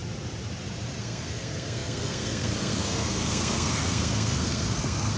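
Steady rushing outdoor background noise with a low rumble underneath, growing a little louder about two seconds in.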